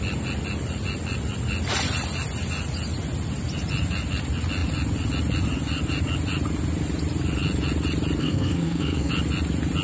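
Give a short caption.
Wetland chorus.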